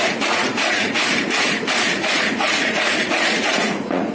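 Dry, crisp chivda mix of roasted flattened rice, boondi and peanuts being tossed and stirred in a plastic bowl: a rhythmic rustling scrape at about four strokes a second. It stops about four seconds in, followed by a single light click.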